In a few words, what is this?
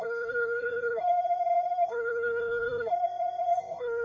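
level crossing alarm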